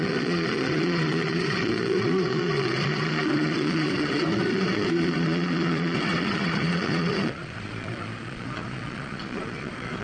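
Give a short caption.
Vintage motorcycle engines running.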